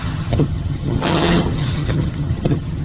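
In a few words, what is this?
rain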